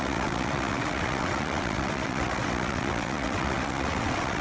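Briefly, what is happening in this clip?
Steady, loud rushing roar of a blast furnace during a tap: molten iron pouring from the opened tap hole and running down the cast-house runner, sparks showering.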